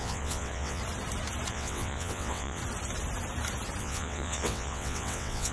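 Steady rain falling on a wooden porch deck, an even patter with scattered sharper drop ticks.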